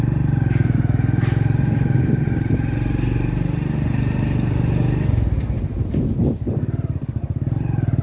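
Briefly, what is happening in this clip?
Small two-wheeler engine running while being ridden, its pitch rising and falling with speed.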